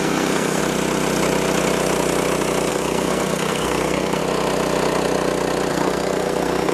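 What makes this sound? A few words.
sawmill engine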